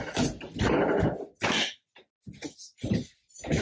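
Irregular rustling and shuffling: a cotton shirt handled and feet moving on a hardwood floor, in a few bursts that grow fainter after the first two seconds.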